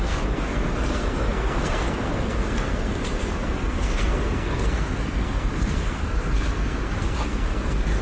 audresseles, meeresufer bei ebbe, spaziergang
gang durch und über schlickigen sand, nasse felsen, muschelreste, kleine steine be ebbe
fieldrecordings international:
social ambiences, topographic fieldrecordings